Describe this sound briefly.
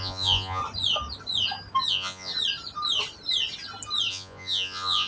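Young chickens peeping.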